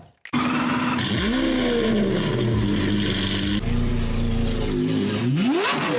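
A Lamborghini Aventador SV's V12 with a Gintani F1 exhaust revving hard, its pitch rising and falling in repeated blips. It starts about half a second in, after a short sharp hit that dies away quickly.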